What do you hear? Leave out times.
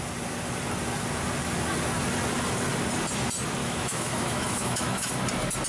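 Metal spatulas scraping and clinking on a steel teppanyaki griddle as bean sprouts are tossed, over steady sizzling.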